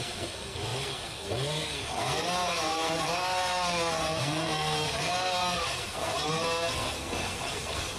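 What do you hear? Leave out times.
A chainsaw revs up and down in repeated bursts as it cuts sections off the top of a tree trunk.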